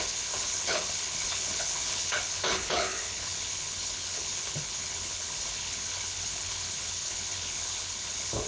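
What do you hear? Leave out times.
Diced onion and garlic sizzling in hot oil in a stainless steel frying pan. A wooden spoon scrapes and clicks against the pan as the food is stirred.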